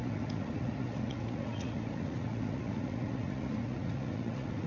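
Steady low hum of room noise, likely from the spinning ceiling fan. A few faint light ticks come in the first two seconds as eyeglass frames are handled.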